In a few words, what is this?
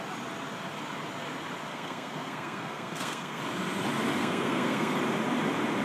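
fire truck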